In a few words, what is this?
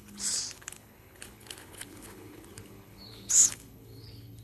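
owl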